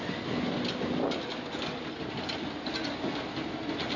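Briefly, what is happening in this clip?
Swamp buggy engine running steadily as the open vehicle drives along a dirt trail, with frequent rattles and knocks from the buggy bouncing over the ground.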